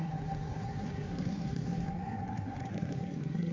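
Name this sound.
motorcycle engine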